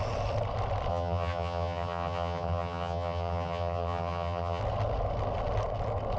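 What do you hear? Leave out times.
Mountain bike riding along at speed, heard from a camera on the handlebars: a steady rolling noise of the tyres and frame mixed with wind on the camera.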